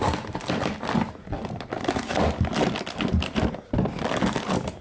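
Cardboard LEGO set box being opened by hand: an irregular run of quick crackles and scrapes as it is pulled open.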